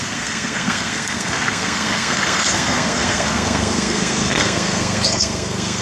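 Steady outdoor background rumble and hiss with a low hum, a few light clicks, and one brief rising chirp about five seconds in.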